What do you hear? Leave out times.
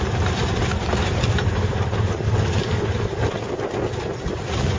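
Tuk-tuk (auto rickshaw) engine running steadily with a low hum while the vehicle drives, with frequent knocks and rattles.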